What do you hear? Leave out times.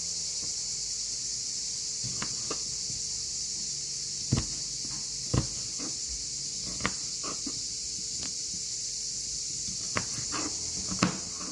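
Kitchen knife cutting a red bell pepper on a plastic cutting board.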